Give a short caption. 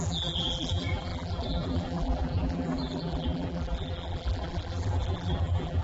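Small songbirds singing and chirping, with many short high trills and calls one after another, over a steady low rumble of background noise.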